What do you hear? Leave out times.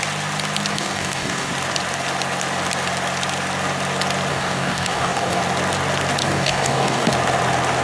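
Sleet pellets and freezing rain falling on icy pavement: a steady hiss full of small sharp ticks, with a vehicle engine idling as a steady low hum underneath.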